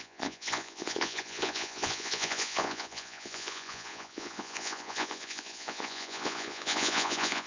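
Cardboard box handling: a long white cardboard box scraped and slid across the carpet and its end opened, with many small knocks and scrapes. Near the end the blister-carded Hot Wheels cars slide out of the box, and the rustle and clatter grow busier.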